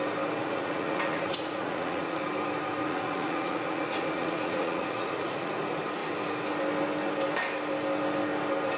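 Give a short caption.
Electric meat grinder running with a steady motor hum as meat is forced through the grinding plate.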